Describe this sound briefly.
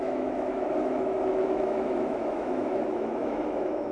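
Downtown Line metro train running through a tunnel, heard from inside the car.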